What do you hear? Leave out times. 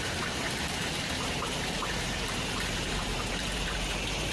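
Steady rain falling, with many small drops ticking on hard surfaces such as a polycarbonate conservatory roof.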